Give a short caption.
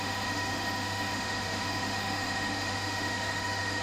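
Steady mechanical drone, like an engine running, with several constant whining tones over a low hum; it does not change at all.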